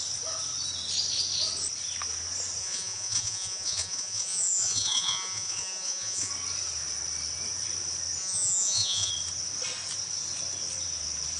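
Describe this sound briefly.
Outdoor ambience of insects keeping up a steady high-pitched drone, with scattered bird chirps and small clicks.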